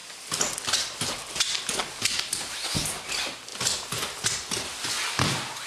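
Footsteps going down a flight of stairs and on across the floor below, quick steps about three a second.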